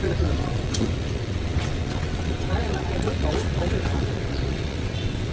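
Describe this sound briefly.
Steady low rumble of street traffic.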